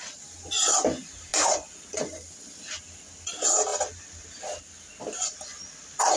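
A steel spoon scraping and stirring cabbage and potato around a metal wok, in irregular strokes roughly once a second.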